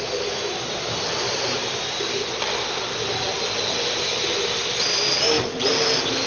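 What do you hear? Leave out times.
Parrot AR.Drone 2.0 quadcopter's four electric motors and propellers whirring steadily in flight, the pitch wavering slightly as it manoeuvres.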